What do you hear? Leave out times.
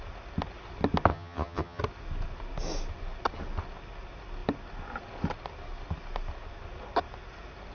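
Irregular clicks and light knocks.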